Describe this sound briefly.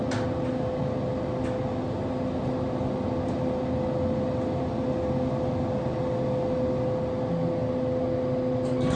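Kone EcoDisc traction elevator travelling, heard from inside the car.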